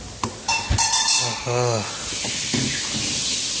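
Refrigerator freezer door and drawers being opened and shut: a thump right at the start and a couple of sharp clicks in the first second, then a steady hiss in the second half.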